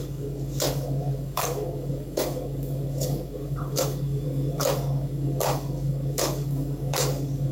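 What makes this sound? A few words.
slime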